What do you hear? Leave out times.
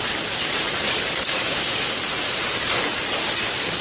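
Heavy rain pelting down onto roof tiles and concrete paving: a dense, steady hiss dotted with many sharp ticks of individual drops striking.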